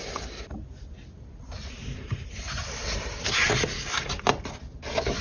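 A colouring book page being turned by hand: soft paper rustling and brushing, with a few light ticks, in the second half, as the page is laid over and smoothed flat.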